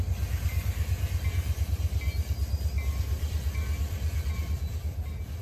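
EMD SW1 diesel switcher's six-cylinder 567 engine running as the locomotive moves slowly, a low rumble with a steady, even pulsing beat.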